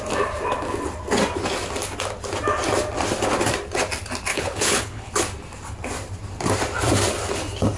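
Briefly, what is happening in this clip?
Plastic and cardboard packaging being handled and opened, with irregular crinkling, rustling and sharp clicks.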